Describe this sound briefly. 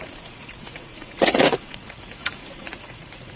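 Scattered sharp knocks and rattles of fishing tackle being handled, a landing net among it.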